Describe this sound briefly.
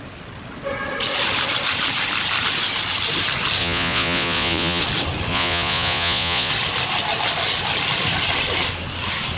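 Angle grinder with a sanding disc running and sanding a carved wooden surface, the sound dipping briefly where the disc comes off the wood.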